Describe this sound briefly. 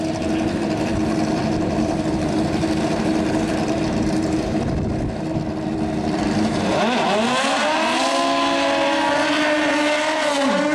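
Drag-racing motorcycle engines running at the starting line.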